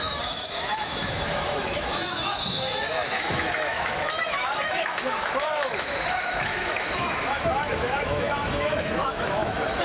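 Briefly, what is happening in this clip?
Basketball game in a large echoing gym: the ball bouncing on the hardwood court, short high sneaker squeaks a few times, and players' and spectators' voices throughout.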